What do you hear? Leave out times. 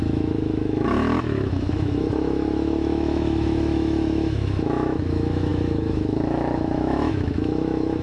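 A small engine running steadily, its pitch wavering now and then.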